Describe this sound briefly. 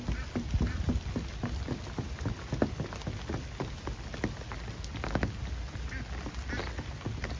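Steady rain falling on a lake's surface.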